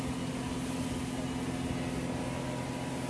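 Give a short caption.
Motorboat engines running steadily at cruising speed, a constant low drone over the rush of water and wake along the hull.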